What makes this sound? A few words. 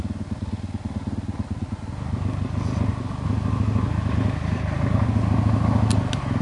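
dirt bike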